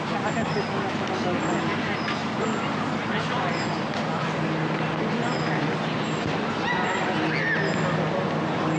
Unnamed Road, Belfast, UK - Botanic Gardens-Exit Strategies Summer 2021
Recording of people engaged in a conversation, children running and shouting around, strollers being pushed, sports activities being played in the green space, bicyclists and their bells, and a calm natural setting with the bird chirps.